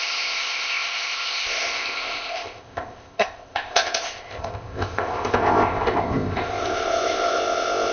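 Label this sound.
power tools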